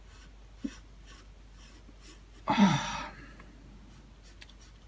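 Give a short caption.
A graphite pencil shading on paper.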